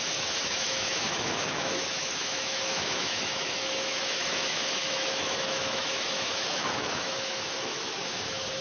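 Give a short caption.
Electric disinfectant fogger running steadily, its blower hissing as it sprays a mist, with a faint steady motor whine underneath.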